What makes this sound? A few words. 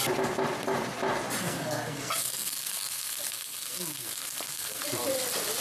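frying pan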